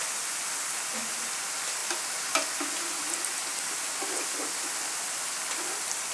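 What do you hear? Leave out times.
Plantain slices deep-frying in hot oil in a nonstick frying pan: a steady sizzle. In the last part a few sharp clicks and taps are heard as a slotted spatula turns the slices in the pan.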